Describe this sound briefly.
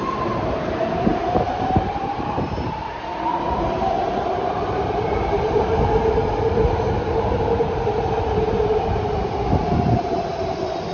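BART rapid-transit trains running through elevated stations: a continuous rumble and clatter of steel wheels on rail.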